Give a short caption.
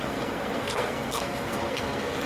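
Crispy fried crappie being pulled apart by hand and bitten into, with a few scattered crunches and crackles.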